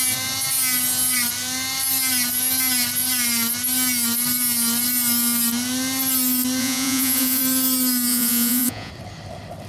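Handheld rotary motor tool with a cutting disc running and cutting through a resin casting block: a steady whine that wavers slightly in pitch as the disc bites, with a hiss of cutting. It stops suddenly about eight and a half seconds in.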